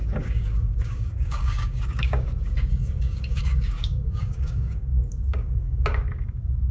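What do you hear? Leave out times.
Citric acid solution dripping and splashing, with scattered light knocks, as soaked steel car body panels are lifted out of the bowl and handled.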